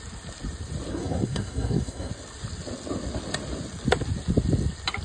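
Small pieces of largemouth bass deep-frying in hot oil: a steady hissing sizzle with sharp crackling pops, several close together near the end. Wind rumbles on the microphone underneath.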